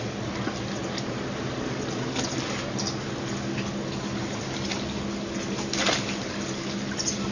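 Boat engine running steadily with a constant low hum, over the wash and splash of water, with a few short high chirps.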